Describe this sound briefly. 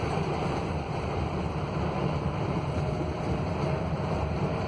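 Cabin noise of a Scania K280UB city bus under way: its Scania DC09 five-cylinder diesel running steadily with road and wind noise and no break.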